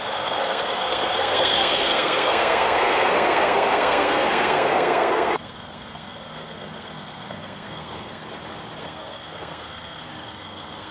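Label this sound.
model steam locomotive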